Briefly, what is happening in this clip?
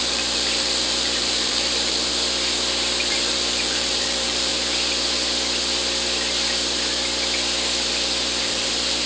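Steady hiss of aquarium bubbles rising from an air stone, with a faint low hum underneath from the tank's equipment.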